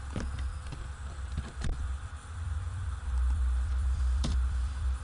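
Computer mouse and keyboard clicks, four sharp single clicks a second or more apart, the second the loudest, as code is selected, copied and pasted. A low steady rumble runs under them.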